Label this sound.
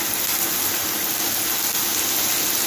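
frying pan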